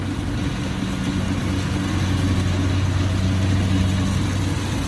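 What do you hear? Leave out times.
Kubota DC70 Plus combine harvester's diesel engine running steadily while it harvests rice.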